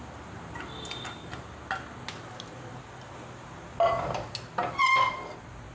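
Cookware clatter: a few light ticks and clinks, then two louder rattling knocks with a brief metallic ring, as a frying pan is shifted and set back down on a glass hob.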